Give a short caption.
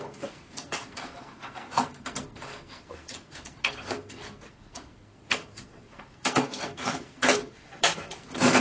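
Irregular metallic clinks, knocks and scrapes as the steel lead screw and drive rod of an EMCO V10-P lathe are handled and fed back through the apron.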